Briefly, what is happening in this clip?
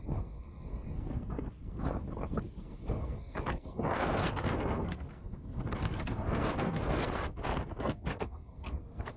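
Wind buffeting the microphone of a camera carried on a downhill ski run, mixed with the hiss and scrape of skis on snow.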